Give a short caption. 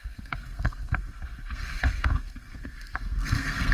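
Water splashing and sloshing as a caver wades and pushes through a flooded cave passage, with a low rumble and several sharp knocks of gear or the camera against rock.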